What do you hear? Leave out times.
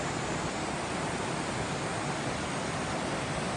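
Small waterfall pouring into a rock pool, with the stream running over rocks below: a steady, unbroken rush of water.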